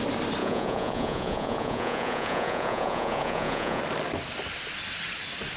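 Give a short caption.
SUV driving slowly on a gravel drive.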